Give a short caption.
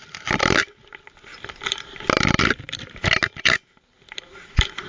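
Rubbing, scraping and clicking of a camera strapped to a moving dog's neck.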